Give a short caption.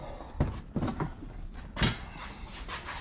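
Thumps, knocks and clatter of stored household items being shifted and set down.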